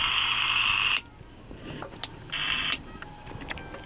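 Radio receiver hiss through a small loudspeaker, cut off with a click about a second in, then a short burst of the same hiss and a few small switch clicks.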